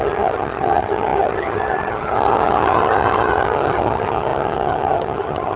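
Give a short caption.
Football stadium crowd.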